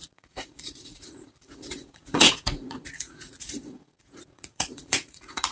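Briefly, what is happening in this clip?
Plastic clicks and snaps as a Volvo key fob's case is handled and pried apart.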